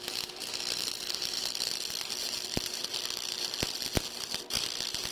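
Stick (arc) welding with a 6011 electrode on a 120-volt AC welder: the arc's steady crackling hiss, with a handful of sharp pops and a faint hum underneath.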